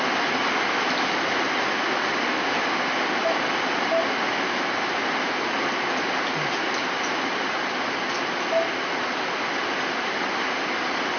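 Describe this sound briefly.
Steady rain falling, a dense even hiss with faint scattered drip ticks.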